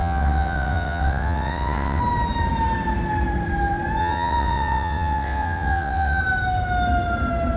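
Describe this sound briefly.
Fire engine siren wailing.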